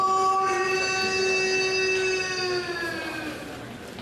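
A man's drawn-out chanted call in the sumo ring: one long sung note held for about three and a half seconds, sinking slightly in pitch as it fades.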